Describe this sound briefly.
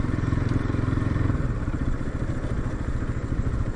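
Motorcycle engine running as the bike is ridden along a rough dirt trail, its note shifting with the throttle. Scattered small knocks run through it.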